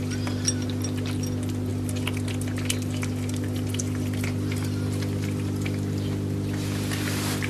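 Cat eating dry kibble from a bowl: faint, irregular crunches and small clicks over a steady low hum.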